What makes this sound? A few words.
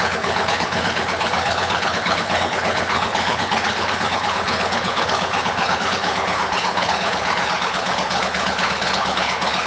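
motorcycle engine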